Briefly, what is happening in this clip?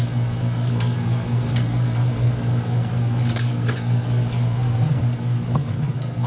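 Steady low mechanical hum from the food truck's kitchen equipment, unchanging throughout, with scattered light clicks and taps of containers being handled.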